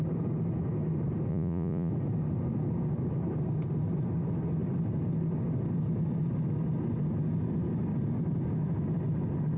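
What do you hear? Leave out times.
Steady cabin noise of a jet airliner in cruise flight: deep, even engine and rushing-air noise.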